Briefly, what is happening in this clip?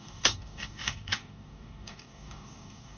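Sharp plastic clicks of a MiniDV cassette being handled and seated in the open cassette holder of a Sony DCR-HC51E camcorder.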